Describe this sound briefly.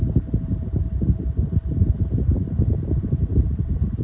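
A 2013 Airflo 6-inch plastic desk fan and a Challenge 9-inch chrome high-velocity desk fan running side by side on low speed, making a deep, steady rush of moving air. The Challenge is much the stronger of the two.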